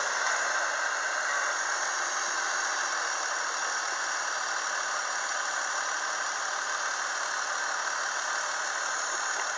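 BMW M54 3.0-litre inline-six petrol engine in an X5 E53 idling steadily, heard from the open engine bay. It settles to an even idle in the first second or two.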